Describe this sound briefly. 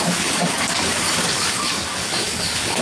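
Nursing Large White sow and her five-day-old piglets.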